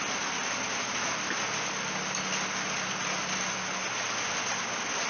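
Steady rain on a roof, a continuous hiss, with one sharp click a little over two seconds in.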